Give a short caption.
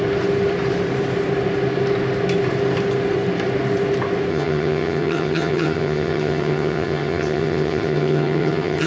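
Wooden spatula stirring beef in an enamel pot and tapping on the pot.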